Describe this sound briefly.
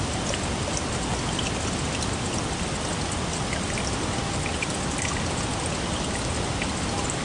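Small shallow creek trickling steadily over sticks and stones, a soft, even flow of water.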